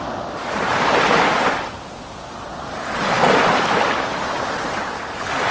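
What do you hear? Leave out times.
Ocean waves washing ashore.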